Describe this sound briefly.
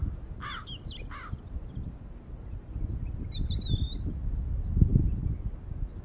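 Birds calling.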